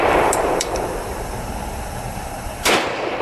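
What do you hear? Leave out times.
Nagant M1895 revolver firing 7.62×38mmR Nagant rounds.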